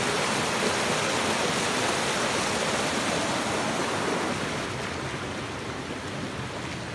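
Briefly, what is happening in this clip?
Small mountain stream cascading over rocks.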